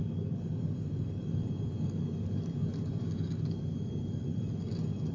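Turboprop airliner's engine and propeller heard from inside the cabin in flight: a steady, loud low drone with a faint high whine over it.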